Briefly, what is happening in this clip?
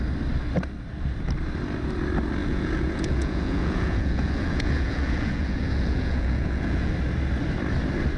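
Racing quad's engine running hard under throttle, its pitch rising and falling with the revs.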